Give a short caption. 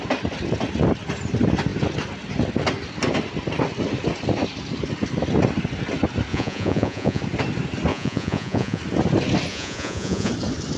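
Passenger train coaches rolling out of a station, wheels clattering over the rail joints in a continuous run of irregular clicks and rumble, heard from the open doorway of a moving coach.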